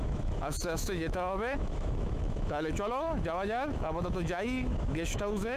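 A man's voice talking over the steady rush of wind on the microphone and the running single-cylinder engine of a KTM 390 Adventure motorcycle at cruising speed.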